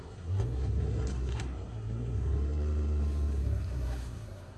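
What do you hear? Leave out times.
Jeep Wrangler Rubicon engine revving up and easing off several times as it crawls over rocks.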